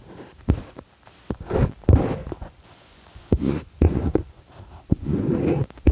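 Irregular soft thumps and short rustles from fingers tapping and dragging on a phone's touchscreen while drawing, picked up by the phone's own microphone.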